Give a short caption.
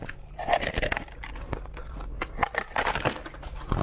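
A person biting and chewing frost-covered ice, close-miked: a dense, irregular run of crisp crunches and sharp cracks.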